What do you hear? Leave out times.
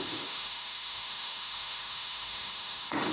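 Chickpea and potato fritters shallow-frying in hot oil: a steady sizzle with many sharp crackling pops.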